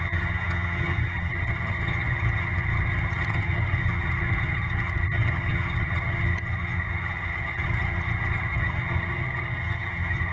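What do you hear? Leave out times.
Polaris RZR Turbo side-by-side running loud and steady while under way.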